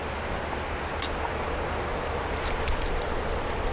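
Baitcasting reel being cranked to bring in a hooked fish, a steady mechanical whir with a few sharp clicks, over a low rumble of wind on the microphone. It grows louder and more uneven from about halfway.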